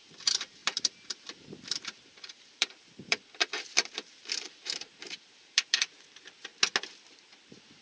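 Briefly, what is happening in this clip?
Socket ratchet clicking in short, irregular runs as nuts are tightened onto the bolts of a TV wall-mount bracket, with small metallic clinks of the hardware being handled.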